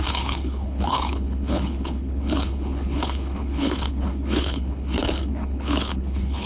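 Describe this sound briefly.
Close-miked chewing and crunching of charcoal in the mouth: scattered crisp crunches and wet chewing.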